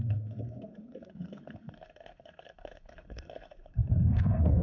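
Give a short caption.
Scuba diver breathing through a regulator underwater.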